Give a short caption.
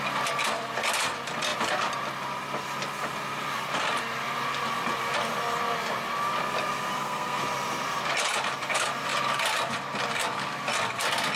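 Hitachi hydraulic excavator working: its diesel engine runs steadily under a wavering hydraulic whine. Bursts of clunks and clatter come repeatedly as the steel bucket digs into and dumps loose soil and clods.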